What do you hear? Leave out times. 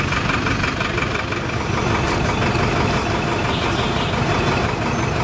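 Bus engine idling, loud and steady, with no change in pitch.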